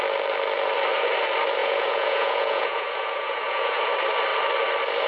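Icom IC-718 shortwave receiver in AM mode being tuned across the 31-metre broadcast band: loud, hissy static with faint steady whistles, as the dial moves between stations. The band sounds rather noisy.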